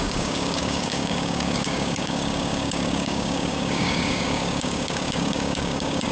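A gas igniter clicking about a dozen times at irregular intervals without lighting, over a steady low hum: the gas has run out.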